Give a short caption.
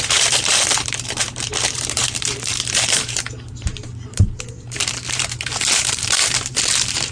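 Foil wrapper of a baseball card pack crinkling and tearing as it is opened by hand.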